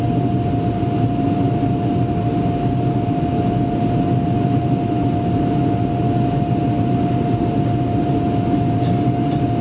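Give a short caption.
Avro RJ100 jet airliner heard from inside the cabin beside the wing during the climb after takeoff: the turbofan engines and the air rushing past make a steady, unchanging roar, with one high whine held over it.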